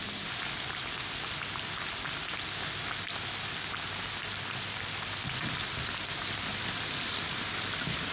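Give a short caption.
Churros deep-frying in a pot of hot oil: a steady sizzling hiss with scattered sharp pops and crackles.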